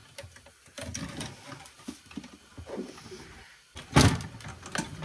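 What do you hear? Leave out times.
Circuit boards and a sheet-metal chassis being handled: scattered clicks and clacks.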